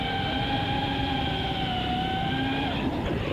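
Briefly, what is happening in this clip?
FPV racing quadcopter's brushless motors and new folding propellers whining in flight, heard from the onboard camera with wind rumble underneath.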